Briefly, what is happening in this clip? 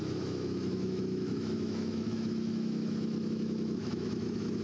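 Turbocharged Mitsubishi 3A92 three-cylinder engine idling steadily after a cold start.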